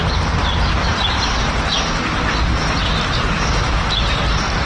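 Small birds chirping in short, repeated high notes over a steady low rumble of outdoor background noise.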